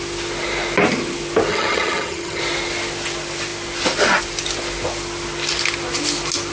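Hard plastic storage containers being handled: several knocks and clicks, the loudest a little over half a second in and a quick cluster near the end, over a faint steady hum.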